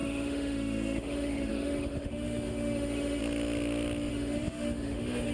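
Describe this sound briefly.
Engine of a vehicle towing a sled through snow, running steadily.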